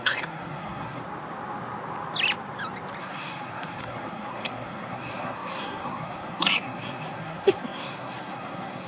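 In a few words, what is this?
budgie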